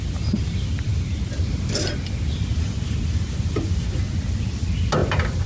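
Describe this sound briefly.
A few scattered light clicks and taps from hands handling copper refrigerant tubing and wiring.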